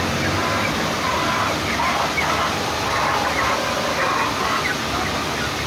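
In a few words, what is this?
chickens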